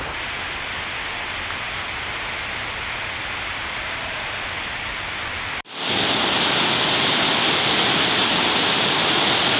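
Steady rush of fast-flowing stream water. About six seconds in it cuts out for an instant and returns louder and brighter, the swift water now close by.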